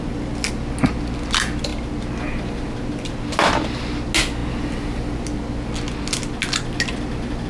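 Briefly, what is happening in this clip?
Raw eggs being cracked against the rim of a glass bowl: a series of sharp taps.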